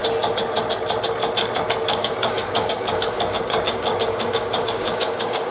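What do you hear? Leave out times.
Cast bronze Pevensey model steam engine running steadily under steam: a fast, even beat over a steady hum.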